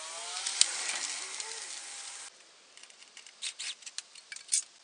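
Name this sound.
handling noise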